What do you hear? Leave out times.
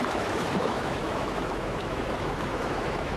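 Surf washing onto a sandy beach, a steady rush of water with wind on the microphone.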